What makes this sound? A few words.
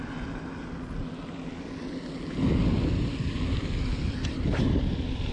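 wind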